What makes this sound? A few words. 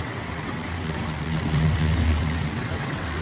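ambient noise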